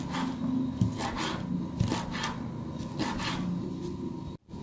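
Knife chopping a bunch of fresh dill and parsley on a cutting board: quiet, uneven strokes about two a second, over a faint steady hum.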